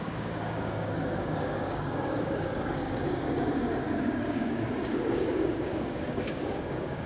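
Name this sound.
vehicle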